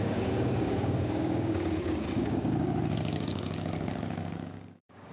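Motorcycle engine running and accelerating past, mixed with street traffic noise. The sound fades and cuts off suddenly about four and a half seconds in.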